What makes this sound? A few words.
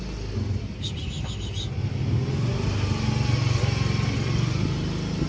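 vehicle engine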